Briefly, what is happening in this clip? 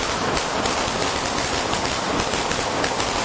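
A long string of firecrackers exploding on the ground, a dense, continuous rapid-fire crackle of bangs with no break.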